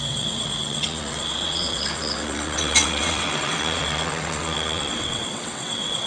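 A woman chewing a mouthful of rice and fish-sauce-pickled beetle larvae with her lips closed, with a low hummed 'mmm' that stops about five seconds in. Crickets trill steadily in the background, and there is a single light click a little past two and a half seconds in.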